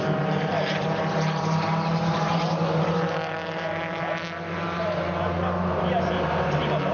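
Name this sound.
race car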